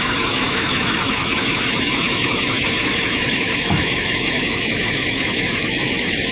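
Truck engine running steadily under load while it pulls a stuck SUV up a flooded ramp on a tow strap. A brief knock about three and a half seconds in.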